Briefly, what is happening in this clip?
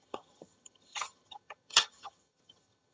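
Hands opening a hardcover picture book and turning its stiff pages: a string of short paper-and-card rustles and taps.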